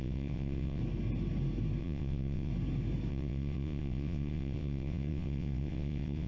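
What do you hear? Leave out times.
Steady cabin noise of a Boeing 737-800 in flight, heard from a seat over the wing: its CFM56 turbofan engines and the rushing air make an even low rumble, with a faint steady hum on top.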